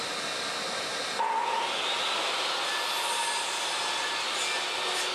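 Electric table saw running steadily while a long board is fed through it lengthwise, a rip cut.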